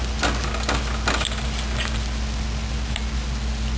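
A metal spoon spreading oil over a paratha in a nonstick frying pan, with a few light clicks of the spoon against the pan, the sharpest about one and a half seconds in and again about three seconds in, over a steady low hum.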